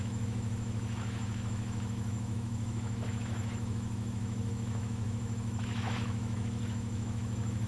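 Fishing trawler's engine running with a steady low drone, with a few faint brief noises on top.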